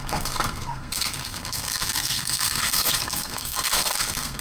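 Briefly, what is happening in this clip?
Trading-card packaging being opened by hand.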